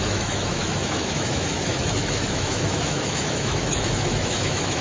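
Hail and heavy rain pelting down together in a dense, steady hiss.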